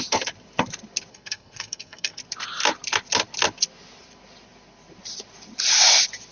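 Rapid small clicks and light metallic ticks of a precision screwdriver working screws out of a laptop's plastic bottom case. Near the end there is a short scraping rustle.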